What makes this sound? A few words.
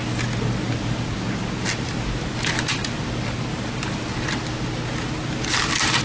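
plastic film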